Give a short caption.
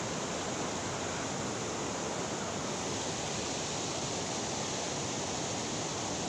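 Steady rush of water pouring over a low concrete weir and churning below it.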